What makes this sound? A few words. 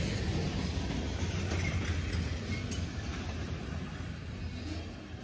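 freight train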